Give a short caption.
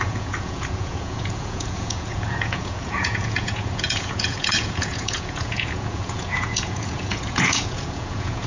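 Two cats crunching dry kibble from their bowls: faint, scattered crunches and clicks.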